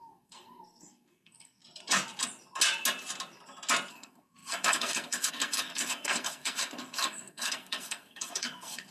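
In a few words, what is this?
nut and bolt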